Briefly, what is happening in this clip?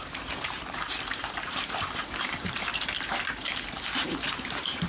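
A litter of puppies eating together from a stainless steel ring feeder: constant faint wet chewing and lapping, with many small irregular clicks and smacks.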